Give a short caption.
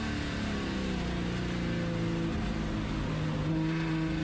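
Chevrolet Opala race car's inline-six engine at racing speed, heard from inside the cabin.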